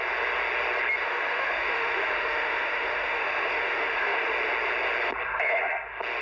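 CB radio speaker putting out loud, steady static hiss on an open channel, with two brief dips near the end.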